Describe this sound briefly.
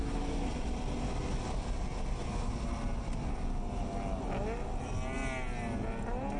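Lexus RC F's 5.0-litre V8 heard from inside the cabin at track speed, its pitch falling and climbing with speed.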